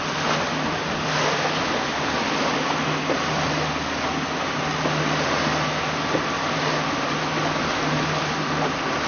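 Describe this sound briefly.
Outboard motor of a fishing boat running steadily at speed, a constant low drone, with water rushing and splashing past the hull.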